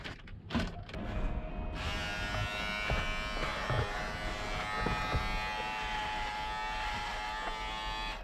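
An electric shaver buzzing steadily for about six seconds, switching on about one and a half seconds in and dropping away near the end. Before it starts, a few clicks and rustling as it is taken out and handled.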